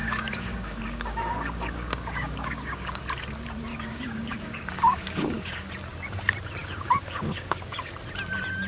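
Chickens clucking and young ducks peeping as they feed together, with many short ticks of pecking and eating.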